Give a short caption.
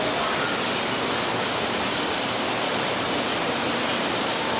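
A steady rushing noise of flowing water, even and unbroken.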